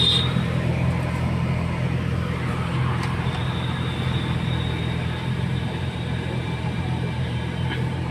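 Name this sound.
blower fan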